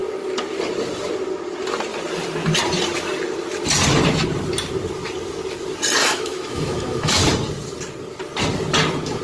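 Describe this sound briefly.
Hand hammer striking at the foot of a steel door frame being fitted into a doorway. There are three quick blows.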